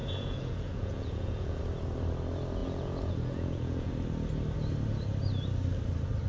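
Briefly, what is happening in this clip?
City street ambience: a steady low rumble of traffic.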